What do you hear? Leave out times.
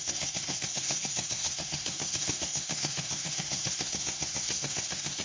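Stuart S50 single-cylinder model mill steam engine running on compressed air at about 5 psi: a fast, even chuffing of air exhausting from the cylinder over a constant hiss, steady throughout.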